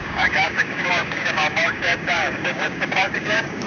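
(tr)uSDX transceiver's speaker receiving 40 m single-sideband: band-noise hiss with a weak, hard-to-copy voice of a distant station buried in it. The hiss comes on abruptly as the radio switches from transmit back to receive.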